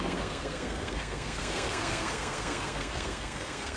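Small sea waves washing and splashing steadily against the rocks.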